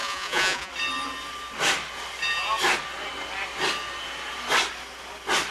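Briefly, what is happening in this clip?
1924-built Baldwin steam locomotive getting under way: a steady hiss of steam.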